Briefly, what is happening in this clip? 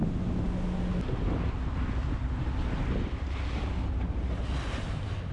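Small fishing boat's engine running steadily at sea, under wind buffeting the microphone and the wash of water.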